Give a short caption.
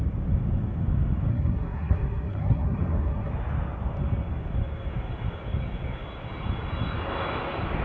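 Boeing 777-300ER's GE90 jet engines running at approach power as the airliner comes in to land. The roar builds.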